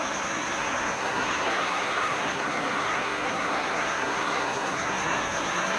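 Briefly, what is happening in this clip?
Outdoor ambience: a steady high-pitched insect trill over a broad wash of distant noise and a faint low hum.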